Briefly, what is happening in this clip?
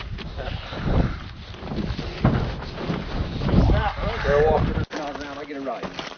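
Indistinct voices talking.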